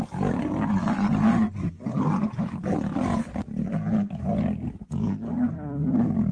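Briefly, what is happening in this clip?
Big cats roaring and growling in a fight, one loud call after another.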